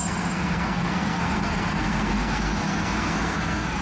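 Road traffic running steadily: a low engine rumble with a faint steady hum, a little louder in the middle.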